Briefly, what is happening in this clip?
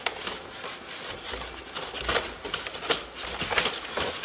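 Boston Dynamics SpotMini quadruped robot's electric joint motors whirring steadily, with scattered clicks and taps.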